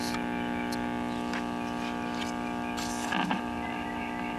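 Vintage tube radio-phonograph humming steadily through its speaker while powered up, a buzzy mains hum typical of open filter capacitors in an old AC/DC set. A brief soft sound comes about three and a half seconds in.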